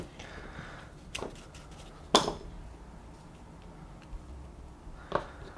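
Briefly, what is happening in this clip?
RC buggy shock absorber parts handled on a workbench: four sharp clicks and taps of small hard parts.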